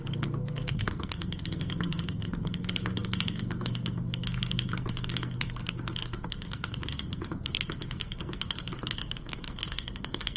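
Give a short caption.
Continuous fast touch-typing on a Satisfaction 75 custom mechanical keyboard with an FR4 plate, lubed Opblack switches, lubed TX stabilizers and GMK Botanical keycaps.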